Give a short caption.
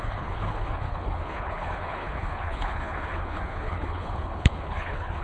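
Steady rumble of highway traffic.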